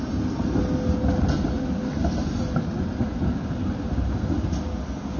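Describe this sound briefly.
Tatra T6A5 trams passing close by on street track: a steady low rumble of the wheels and running gear on the rails, with a faint whine that comes and goes.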